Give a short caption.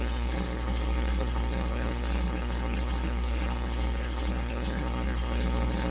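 Loud, steady electrical mains hum and buzz with a layer of hiss, unchanging throughout.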